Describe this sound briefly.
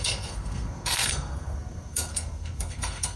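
Light metallic clicks and rattles of small bolts and nuts being handled and fitted into steel motorcycle frame pieces, in short clusters.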